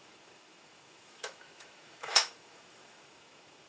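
A household steam iron pressed down to fuse small fabric motifs: two light clicks, then a short, sharp hiss about two seconds in.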